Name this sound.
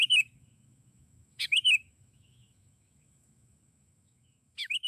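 bulbul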